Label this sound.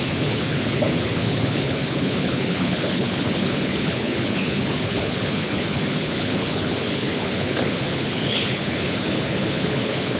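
bird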